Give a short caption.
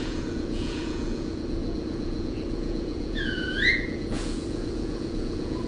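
Nagoya subway 3000-series train standing at a station, its onboard equipment humming steadily.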